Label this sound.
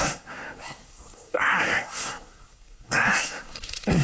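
breathing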